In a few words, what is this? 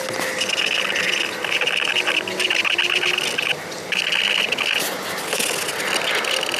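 scraping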